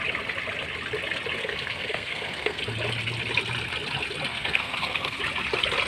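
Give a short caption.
Water pouring from an irrigation pipe and splashing into a brick-and-concrete channel, a steady trickling rush.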